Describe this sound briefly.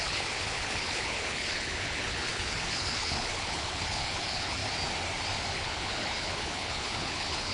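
Steady rushing noise of a mountain bike being ridden: wind rumbling on the microphone over the hiss of tyres rolling on the trail.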